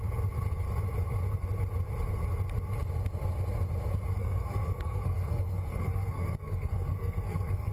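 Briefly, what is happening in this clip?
Steady wind rush and road rumble on a handlebar-mounted camera as a road bike rolls along tarmac.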